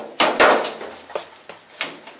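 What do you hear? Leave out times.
Galvanized sheet-metal duct edges being bent over and S cleats worked onto them by hand: irregular metal clanks and rattles with a few sharp knocks.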